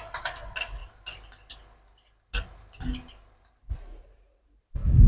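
Tomato ketchup being squeezed from its bottle, spluttering as a quick run of small clicks and splats in the first second, then a few scattered single clicks. A short, soft low thump comes near the end.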